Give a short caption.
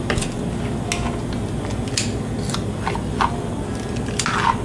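Spatulas clicking, tapping and scraping on a chilled cold-stone plate as ice cream is chopped and mixed, in irregular sharp knocks over a steady hum.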